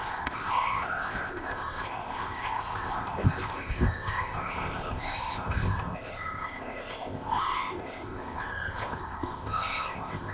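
Several high-pitched voices calling and cheering at a youth softball game, overlapping, with loud drawn-out shouts about five and a half, seven and a half and nine and a half seconds in.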